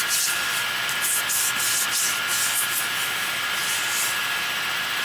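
Steady background hiss with a faint electrical tone, and a few soft, brief scratchy rustles in the first couple of seconds, like skin or packaging being handled.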